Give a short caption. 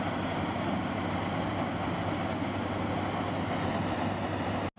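Crown Sumo rice combine harvester running steadily while harvesting paddy: a continuous engine drone mixed with the noise of its cutting and threshing machinery.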